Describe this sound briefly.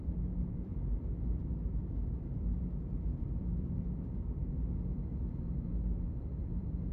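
Steady low drone of the ferry Blue Dolphin under way, engine rumble and hull vibration heard inside a cabin. A low hum in it swells and fades in a slow beat, over a faint steady high whine.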